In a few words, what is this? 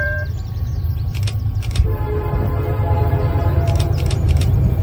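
train horn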